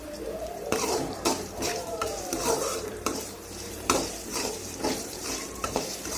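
Garlic, green chillies, mustard seeds and urad dal sizzling in hot oil in a metal kadai as they are fried for a tempering. A perforated metal ladle scrapes and taps against the pan while they are stirred. The sizzling comes up about half a second in, once the stirring starts.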